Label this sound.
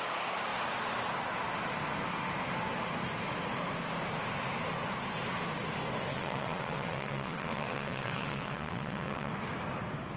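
vehicle interior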